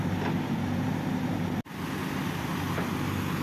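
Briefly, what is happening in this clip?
JCB backhoe loader's diesel engine running steadily while it works, with a few faint knocks.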